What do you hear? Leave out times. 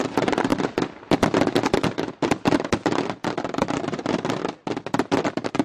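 Daytime aerial fireworks.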